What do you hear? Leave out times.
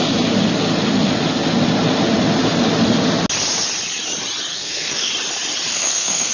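Heavy construction machinery running steadily during asphalt removal on a bridge deck.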